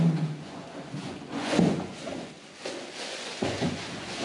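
Pedestal fan parts and their packaging being handled during unboxing: rustling, with several separate clunks as pieces are lifted and set down.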